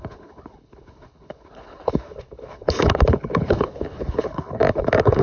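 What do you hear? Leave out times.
Handling noise from a phone being set into a holder.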